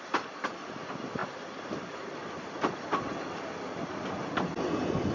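Narrow-gauge railway carriage running along the line. Steady running noise with irregular sharp clicks of the wheels over rail joints, every second or so.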